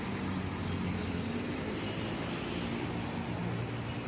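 Steady road traffic: the rumble of cars and motorcycles running along a busy city boulevard.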